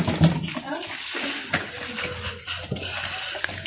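A goat bleats briefly at the start, followed by quieter scattered rustling and clicks as the goats feed on grass and scraps.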